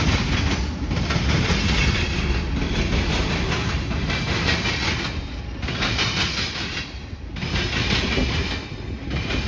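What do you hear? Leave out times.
Freight train rolling past.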